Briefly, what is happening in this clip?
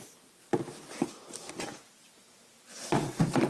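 Handling noise close to the microphone as sneakers and phone are moved about: a series of irregular knocks, scrapes and rubs.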